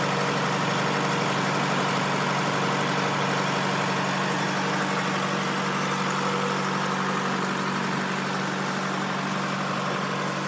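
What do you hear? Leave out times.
1988 Trackmobile 95TM railcar mover's Detroit Diesel engine idling steadily.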